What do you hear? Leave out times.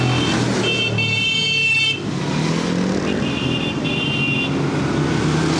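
A line of quads/ATVs riding past one after another, their engines rising and falling in pitch as each passes.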